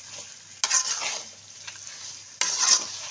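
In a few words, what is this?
stirring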